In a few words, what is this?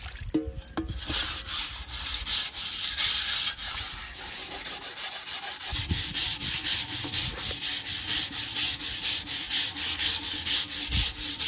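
scraping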